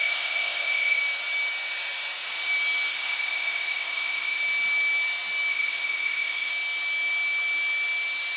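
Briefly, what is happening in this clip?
Circular saw running at full speed with a steady high motor whine.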